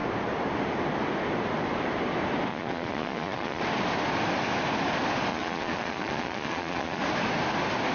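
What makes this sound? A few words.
rushing noise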